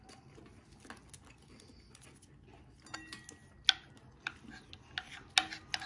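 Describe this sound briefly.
Scattered light clinks and taps of metal utensils against dishes, a few of them ringing briefly.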